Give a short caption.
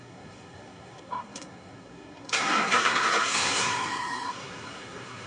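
A short beep.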